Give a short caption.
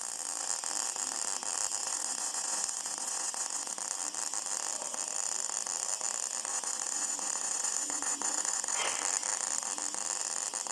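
MIG welding arc sizzling steadily as a bead is run in the flat position.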